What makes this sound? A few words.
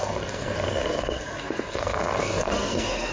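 hand mixer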